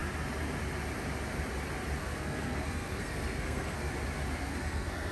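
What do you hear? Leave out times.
Nissan Skyline GT-R V-spec's twin-turbo RB26DETT straight-six idling steadily through a NISMO NE-1 exhaust, with no revving.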